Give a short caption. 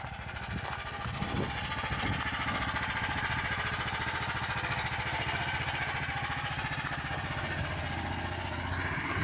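Engine of a small big-tyred all-terrain vehicle running as it drives through snow, with a fast, even firing beat.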